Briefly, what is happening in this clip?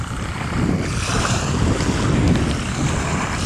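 Wind buffeting the microphone with a steady low rumble, over small sea waves washing on a sandy shore.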